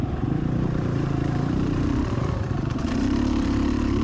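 Beta X-Trainer 300 single-cylinder two-stroke dirt bike engine running on the trail. The revs ease off briefly past the middle, then rise again near the end.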